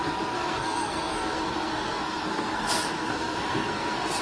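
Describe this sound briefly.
American LaFrance Condor front-loader garbage truck with a New Way Mammoth body.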